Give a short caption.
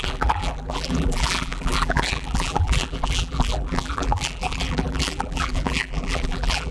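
Dog chewing and crunching raw chicken and apple close to a microphone: a dense, irregular run of crunches, wet smacks and licks.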